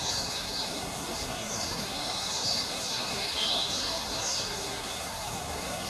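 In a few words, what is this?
songbird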